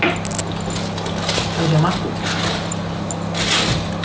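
Knife cutting cooked stuffing into portions on a wooden chopping board, with the tin foil under it crinkling: a few short clicks and scrapes over a steady low hum.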